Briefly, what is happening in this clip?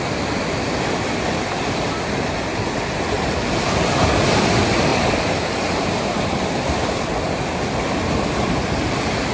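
Small ocean waves breaking and washing up the shore.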